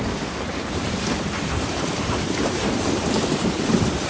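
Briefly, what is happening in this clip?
A vehicle driving through muddy floodwater on a road, its wheels churning and splashing the water in a steady wash, mixed with wind on the microphone.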